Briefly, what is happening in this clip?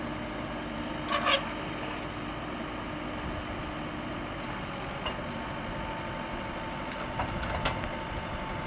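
Mahindra EarthMaster VX backhoe loader's diesel engine running as the backhoe bucket rips out tree stumps, with roots and wood cracking and snapping.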